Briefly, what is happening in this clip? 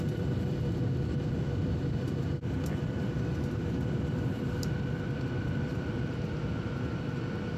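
Cabin noise of a Boeing 737-800 on final approach.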